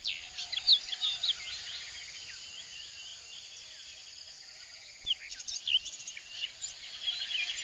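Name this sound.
bird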